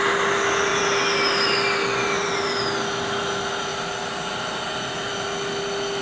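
SMTW cylindrical grinder's variable-speed workhead motor running on its AC drive, with a high whine that falls in pitch over about two seconds as the speed is turned down. Under it a steady hum carries on at constant pitch.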